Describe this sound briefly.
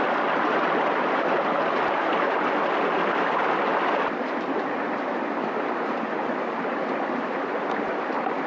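Steady rushing outdoor ambience with no distinct events.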